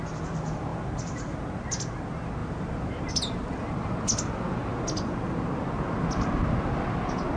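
A small bird chirping: short, high chirps about once a second, over a low rumble of outdoor background noise.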